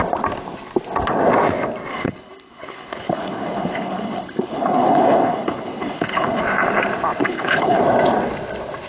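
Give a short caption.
Scuba diver breathing through a regulator underwater.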